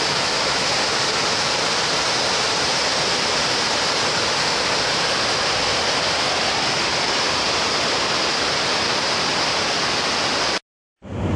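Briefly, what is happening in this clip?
Steady rush of white water from a waterfall over rocks.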